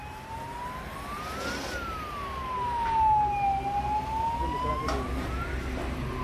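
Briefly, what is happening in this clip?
An emergency-vehicle siren wailing.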